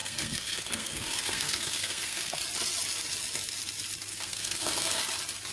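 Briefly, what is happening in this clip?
A whole chicken sizzling steadily as it browns in a hot casserole pot on a gas hob, with a couple of sharp knocks.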